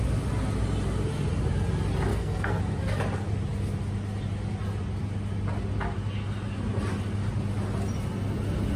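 Steady low engine rumble of road traffic, swelling near the end as a vehicle comes close. A few light clinks sound in between.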